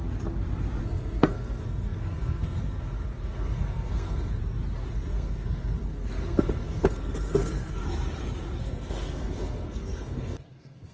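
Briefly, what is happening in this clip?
Steady low rumble of road traffic, with several sharp knocks scattered through it.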